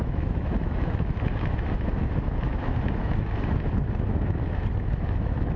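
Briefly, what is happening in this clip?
BMW 650 GS single-cylinder engine running steadily under way on a gravel road, with wind buffeting the microphone.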